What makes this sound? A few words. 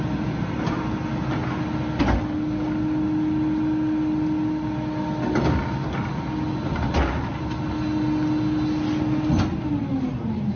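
garbage truck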